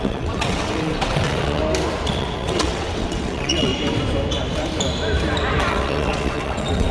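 Badminton rally: rackets smacking the shuttlecock in quick sharp hits. From about halfway through come short high squeaks of court shoes on the wooden floor.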